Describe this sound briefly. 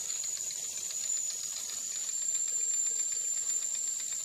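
Wilesco toy steam tractor under steam, letting off steam with a steady high-pitched whistling hiss.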